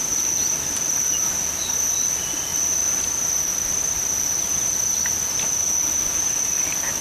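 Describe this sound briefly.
Steady, unbroken high-pitched insect buzz, an outdoor chorus of insects.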